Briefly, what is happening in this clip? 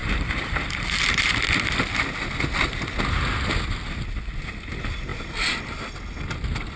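Wind buffeting the microphone and water rushing along the hull of a small sailboat heeling in rough water.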